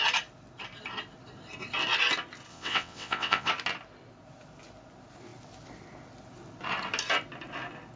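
Plastic deco mesh rustling and a metal wire wreath frame clinking and scraping as the wreath is handled, in irregular bursts with a lull in the middle and one more burst near the end.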